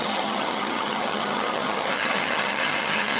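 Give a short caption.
Tractor-trailer semi truck manoeuvring slowly at close range, its diesel engine running with a steady low hum.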